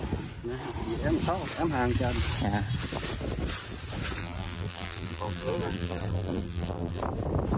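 Wind buffeting the microphone in a steady low rumble, with voices talking over it at times and a few scattered knocks.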